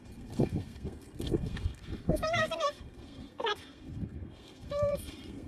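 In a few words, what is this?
horse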